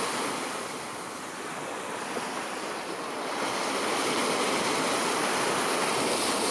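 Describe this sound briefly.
Small waves breaking and washing in at the shoreline.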